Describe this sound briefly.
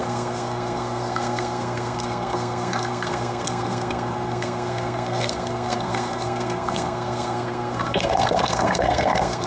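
Kitchen faucet running a thin stream of water into a sink while things are washed under it, with a few louder clatters and splashes.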